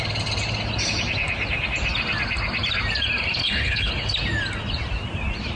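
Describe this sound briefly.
Songbirds chirping and singing.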